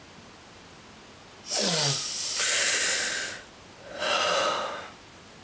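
A man breathing out heavily twice. The first begins about one and a half seconds in as a short voiced groan falling in pitch and runs into a long breathy exhale. The second, shorter breath out comes about a second later.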